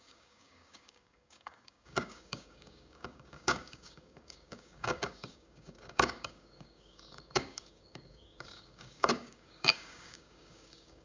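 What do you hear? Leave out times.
Cordless drill boring into an old wooden floorboard.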